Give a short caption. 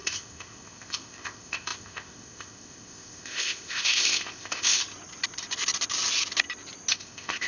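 Hand-tool work on a motorcycle's exhaust silencer fittings: sharp metal clinks.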